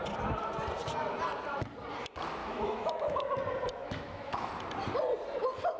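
Voices talking in a large indoor sports hall, with repeated dull thuds of a football bouncing and a single sharp knock a little over two seconds in.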